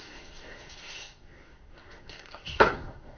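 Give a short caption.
Handling sounds: a run of small knocks and clicks as a plastic pill bottle and tablets are handled on a tabletop.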